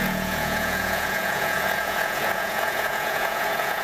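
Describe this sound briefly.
Homemade bench grinder running steadily: a salvaged washing machine motor belt-driving two grinding wheels, a continuous even whir and hum at full speed.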